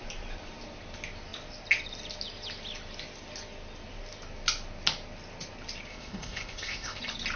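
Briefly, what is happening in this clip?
Silicone spatula stirring an egg into creamed butter in a glass bowl: soft wet squelching with occasional knocks of the spatula against the glass.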